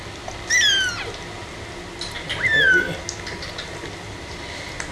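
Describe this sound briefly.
Four-week-old kittens mewing.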